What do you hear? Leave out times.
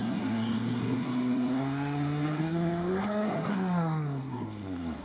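Stuck Chevrolet Niva pulling itself backward out of a ditch on its rear winch, engine and winch straining under load.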